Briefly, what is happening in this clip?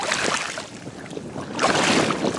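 Water sloshing and splashing around people wading chest-deep through a lagoon, in uneven surges, with wind buffeting the microphone.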